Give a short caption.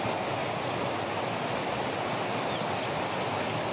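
Steady, even rushing noise of water.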